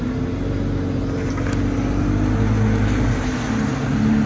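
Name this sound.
car engine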